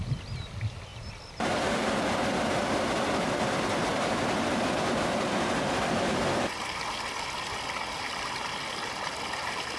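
River rapids rushing over boulders, cutting in sharply about one and a half seconds in after a brief low rumble. About five seconds later it cuts away to quieter, steady outdoor ambience with faint steady tones.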